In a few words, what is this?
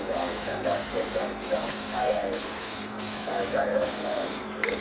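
spray can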